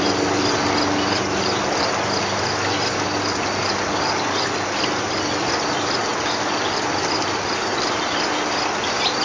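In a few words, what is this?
insect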